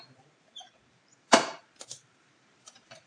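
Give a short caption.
Irregular clicks and knocks of hand tools and plastic trim fasteners as a car's front bumper is unscrewed and unclipped.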